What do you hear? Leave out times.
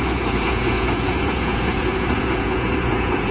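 Tennant 830-II street sweeper running steadily, its engine droning under the rushing of the rotating gutter broom brushing the wet pavement.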